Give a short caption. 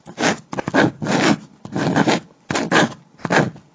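Pen writing on paper.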